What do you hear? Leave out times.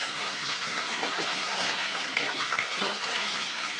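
Tap water pouring into a plastic basin of soapy laundry, with clothes being sloshed and wrung by hand in the water.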